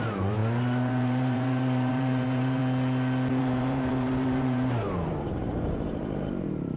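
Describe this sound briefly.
Stump grinder's gasoline engine running at a steady high speed.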